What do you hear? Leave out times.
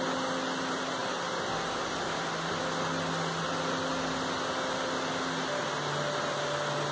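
Steady heavy rain falling on tree foliage: a continuous, even hiss.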